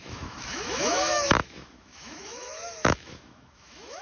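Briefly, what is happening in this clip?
Hummer firework cake firing its shots.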